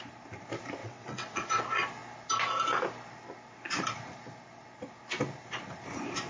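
Screwdriver working the screws on the metal frame of a pinball chime box, loosening the top plate: irregular small metallic clicks and scrapes, with a short metallic ring twice near the middle.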